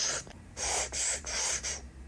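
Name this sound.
water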